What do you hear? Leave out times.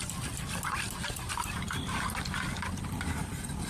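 A metal spoon beating raw eggs with spices in a stainless steel bowl.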